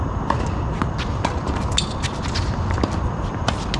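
Tennis ball pops on an outdoor hard court: three sharp strikes and bounces in the first two seconds, followed by fainter scattered clicks of players' footsteps, over a steady low outdoor rumble.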